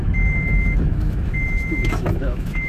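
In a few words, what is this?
4WD engine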